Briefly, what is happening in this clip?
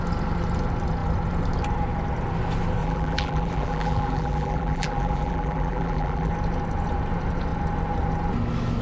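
Boat motor running steadily, a constant hum with a high whine over a low rumble, with a few sharp clicks over it.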